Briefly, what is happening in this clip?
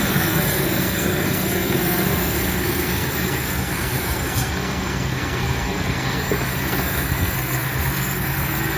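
Loaded lorry's diesel engine running at low speed through a tight hairpin bend, a steady low drone whose pitch drifts slowly up and down as it passes close by.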